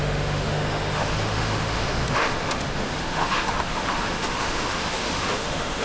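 Lorry (HGV) engine running, heard from inside the cab: a steady low hum that drops away about two seconds in, followed by a few short knocks and rattles.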